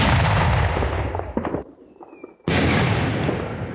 explosion long 01
Made with fireworks